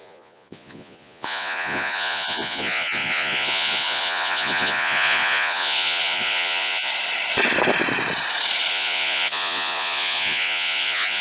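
Handheld gas blowtorch flame hissing steadily while it scorches a wooden ash hammer handle. The hiss cuts in suddenly about a second in, and its tone shifts as it goes.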